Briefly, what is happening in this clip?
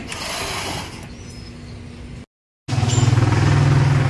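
A hex key turning the brass service valves on a split-type air conditioner's outdoor unit, with small metal clicks and several short hisses of refrigerant as the valves are opened into the newly vacuumed lines.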